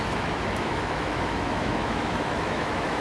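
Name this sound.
truck engines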